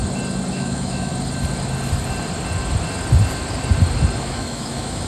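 Insects trilling steadily, with a low rumble underneath and a few low bumps a little past the middle.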